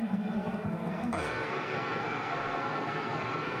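Steady stadium background sound from a football game broadcast. A held low tone cuts off abruptly a little over a second in and gives way to an even, steady ambient hum.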